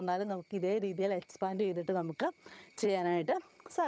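A woman's voice speaking almost throughout, over a steady high-pitched drone of crickets.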